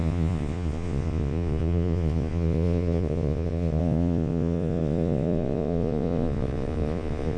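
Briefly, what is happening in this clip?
Sport motorcycle engine heard from the rider's seat.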